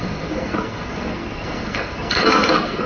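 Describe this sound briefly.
A small metal screw and its nut clinking and knocking against the metal hanging rod of a rain shower head as the screw is fitted through the rod's holes to fix its length.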